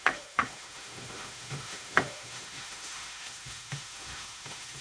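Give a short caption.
Chopped onions sizzling in hot oil in a stainless steel pan, with a silicone spatula stirring them and knocking and scraping against the pan in many sharp clicks.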